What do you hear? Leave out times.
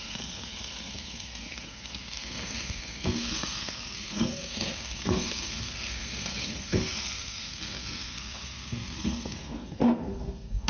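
Rib eye steaks sizzling on the grates of a propane gas grill, with a few clinks and scrapes of metal tongs against the grate.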